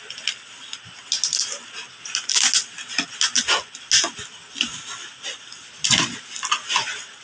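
Steamed blue swimming crab being pulled apart by hand, its shell cracking and snapping in a quick run of sharp crunches, with a duller knock about five and a half seconds in.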